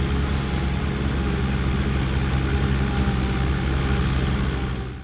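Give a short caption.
Ford 5000 tractor and a PTO-driven one-row forage harvester running steadily under load while chopping corn.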